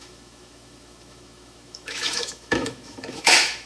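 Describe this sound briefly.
Sake poured from a plastic bottle into a metal measuring spoon and tipped onto washed rice in a rice-cooker pot: faint trickling and drips.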